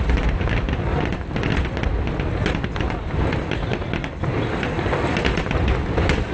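Finale barrage of aerial firework shells bursting: many sharp bangs in quick succession over a continuous low rumble.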